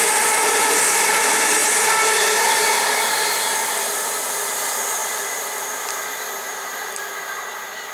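c2c electric multiple-unit passenger trains running past at speed: a steady whine of several tones over the rush of wheels on rail. It fades steadily from about two and a half seconds in as the train draws away, with a couple of faint ticks near the end.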